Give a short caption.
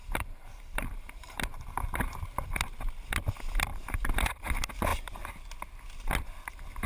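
Footsteps and rustling as a person pushes through tall grass.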